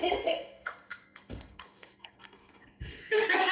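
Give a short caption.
Two women laughing loudly in bursts.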